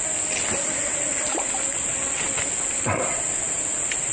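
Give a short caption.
Steady, high-pitched chorus of insects droning in the undergrowth.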